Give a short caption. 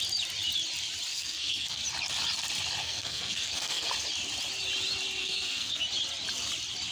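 Outdoor chorus of many small birds chirping, a continuous dense high-pitched chatter.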